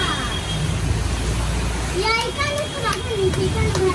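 Children's voices, high-pitched calls and chatter with a falling call at the start and more excited voices through the second half, over a steady low rumble.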